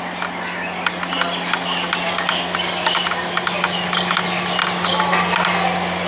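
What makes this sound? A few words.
birds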